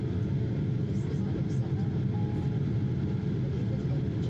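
Steady low roar of a Boeing 787 Dreamliner's engines and airflow, heard inside the passenger cabin as the jet climbs after takeoff.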